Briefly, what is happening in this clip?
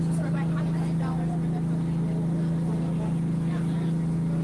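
A dive boat's engine running with a loud, steady low drone that does not change, heard from inside the boat's cabin. People talk over it.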